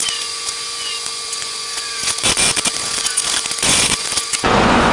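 Food processor pulsed in short bursts, chopping roasted tomatoes for salsa: a cluster of quick pulses about two and a half seconds in and another near four seconds, after a few light clicks.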